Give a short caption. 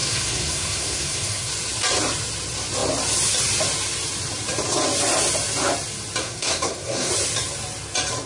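Onion-tomato masala sizzling as it fries in a large aluminium pot, stirred with a metal ladle.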